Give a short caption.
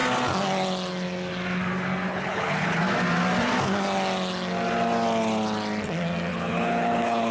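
WTCR touring cars with turbocharged 2.0-litre four-cylinder engines passing at racing speed one after another, each engine note climbing in pitch through a gear and dropping at the upshift.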